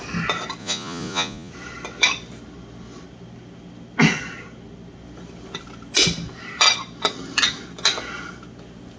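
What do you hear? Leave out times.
Knife blade clicking and scraping against the metal crown cap of a glass soda bottle as the cap is pried at, in scattered sharp clicks with short scrapes between them.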